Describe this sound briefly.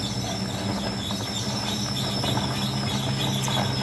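A small MPV's engine runs steadily as it climbs a rough gravel road, its tyres grinding and scrabbling over the loose stones and potholes.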